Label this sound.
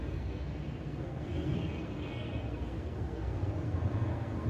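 marker pen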